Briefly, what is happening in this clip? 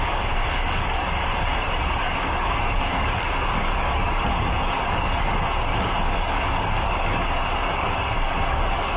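Steady rumble and rolling noise of a moving passenger train, heard from inside the carriage.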